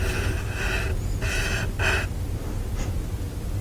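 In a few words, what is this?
makeup brush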